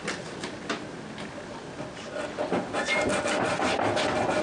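A steel blade scraping in short strokes at wood putty on a turned mahogany table leg. The strokes are faint and sparse at first, then come closer together and louder about halfway through.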